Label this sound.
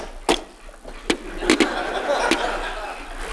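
Geiger counter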